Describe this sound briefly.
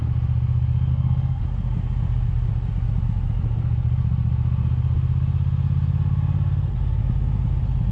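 Triumph motorcycle engine running while riding along at road speed, mixed with wind noise on the chest-mounted camera's microphone. The engine note shifts several times as the throttle changes.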